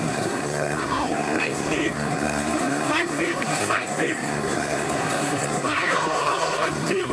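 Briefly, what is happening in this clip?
Yamaha Factor 150's single-cylinder engine running steadily at high revs near top speed, about 133 km/h, with wind rushing over the microphone.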